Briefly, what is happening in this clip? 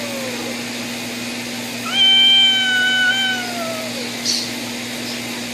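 Cat yowling.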